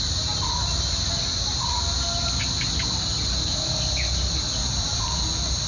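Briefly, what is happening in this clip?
Steady chorus of insects, an unbroken high-pitched buzz.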